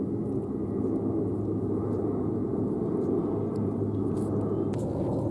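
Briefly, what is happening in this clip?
Steady low rumble of outdoor background noise.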